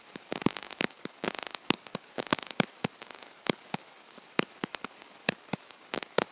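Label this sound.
audio crackle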